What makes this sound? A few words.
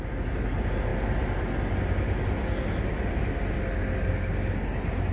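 truck engine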